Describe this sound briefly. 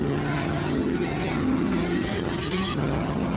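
Motocross bike engine ridden hard on a dirt track, revving up and dropping back over and over as the throttle is worked, its pitch climbing and falling throughout, heard close up from a camera on the bike.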